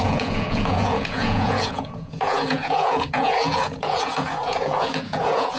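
Metal spoon scraping round the inside of a metal pot, stirring a milk and egg mixture in repeated strokes, with a short lull partway through and a few sharp knocks of the spoon against the pot.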